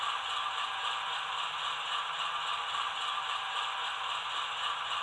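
ESU LokSound decoder in a ScaleTrains HO GE C44-9W model playing the locomotive's diesel engine at idle through the model's onboard speaker, a steady sound with no breaks.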